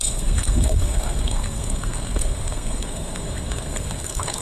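Light water trickling and dripping, with one sharp click just after the start and small scattered ticks.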